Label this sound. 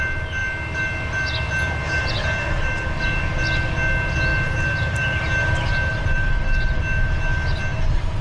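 train horn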